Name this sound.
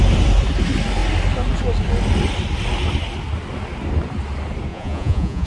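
wind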